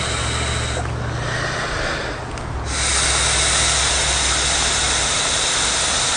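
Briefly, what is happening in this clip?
A man blowing long, full breaths by mouth into the inflation valve of an inflatable down-free insulated vest: a steady airy hiss of breath rushing into the valve. There are three long blows.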